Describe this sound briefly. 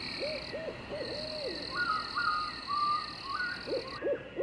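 Night nature ambience.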